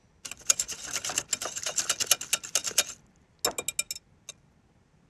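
Wire whisk beating a thin batter in a glass bowl: rapid ticking of the wires against the glass for about three seconds, then a short burst of strokes and a single tick.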